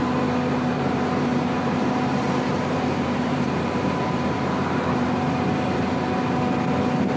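Steady mechanical hum: an even drone with a constant low tone and several higher steady tones over it, with one small click near the end.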